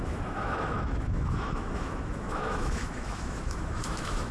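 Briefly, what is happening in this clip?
Steady low outdoor rumble, with a few faint scattered scuffs and ticks.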